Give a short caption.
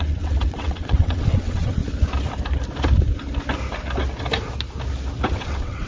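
Bicycle rolling over a bumpy dirt trail, with irregular rattling and ticking from the bike and a low rumble of wind on the microphone.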